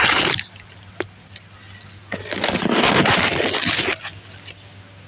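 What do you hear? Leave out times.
Rustling and crunching of cucumber leaves, vines and dry straw mulch brushed close to the microphone. It comes in two bursts.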